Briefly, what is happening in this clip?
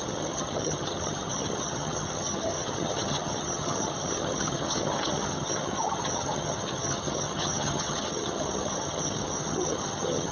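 A steady, high-pitched insect chorus drones on, with a few faint bird calls scattered through it.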